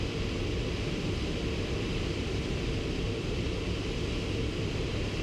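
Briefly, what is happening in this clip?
Turbine Thrush spray plane's turboprop engine and propeller running steadily at power, heard from the cockpit: an even drone with a strong low hum under a rushing noise.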